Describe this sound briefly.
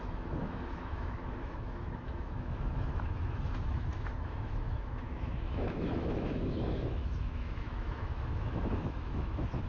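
Wind buffeting the microphone of a camera mounted on a moving bicycle, over a low rumble of tyres on rough tarmac.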